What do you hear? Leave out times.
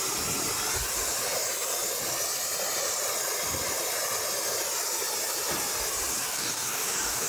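Gas welding torch flame hissing steadily while it singes beef hooves on a grill, its tone wavering slowly.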